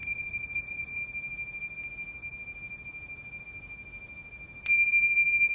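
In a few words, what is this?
tingsha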